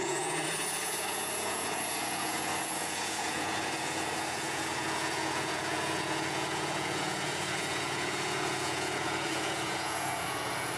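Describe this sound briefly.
Heavy off-road trial trucks' diesel engines revving and running under load as they climb steep dirt slopes.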